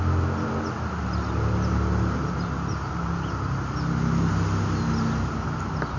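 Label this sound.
softball bat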